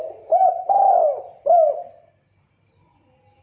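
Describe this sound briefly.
Spotted dove cooing.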